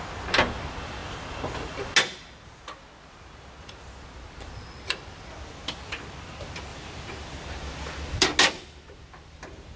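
Sparse sharp metallic clicks and clinks of a hand tool on semi-truck air-line fittings as they are worked, with a louder close pair of knocks about eight seconds in. A low rumble underneath stops about two seconds in and returns a couple of seconds later.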